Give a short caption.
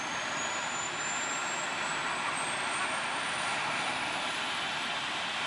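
Trauma helicopter's turbine engine spooling up on the ground: a whine rising steadily in pitch over a constant rush of engine and rotor noise.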